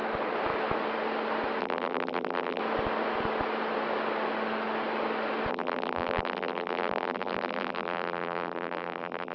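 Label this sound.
model airplane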